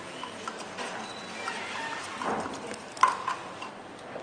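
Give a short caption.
Scattered clinks and knocks of a spoon, small glass jars and plastic bottles being handled on a tabletop.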